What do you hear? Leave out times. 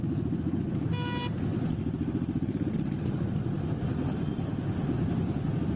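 Motorcycle engines of a riding column running steadily.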